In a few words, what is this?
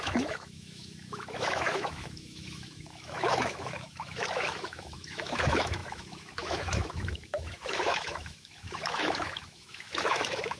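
wading footsteps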